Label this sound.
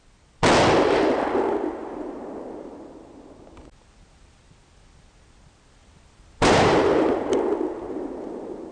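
rifle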